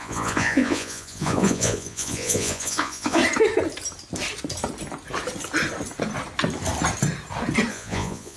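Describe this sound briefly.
A dog whining and yipping excitedly in short, irregular bursts while it plays rough with a person.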